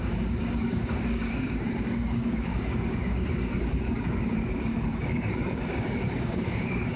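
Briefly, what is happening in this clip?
Electric multiple unit train rolling along a station platform: a steady rumble of wheels on the track.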